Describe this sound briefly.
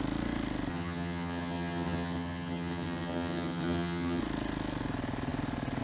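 Single-cylinder enduro dirt bike engine, a Husaberg FE450, running at low to middling revs on a slow trail climb.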